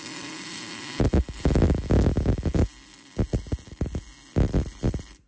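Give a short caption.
Power cutting tool cutting into the steel truck frame: a steady hiss.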